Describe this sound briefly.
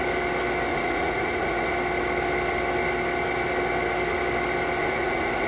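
Steady background hum and hiss with several faint, steady whining tones layered in it, with no distinct events.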